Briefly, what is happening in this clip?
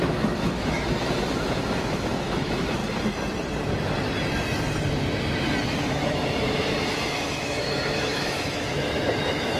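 Double-stack intermodal freight train passing close by.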